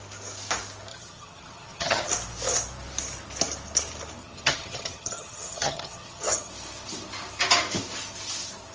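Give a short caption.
Kitchen clatter: metal utensils, trays and dishes knocking and clinking in irregular bursts over a steady low hum.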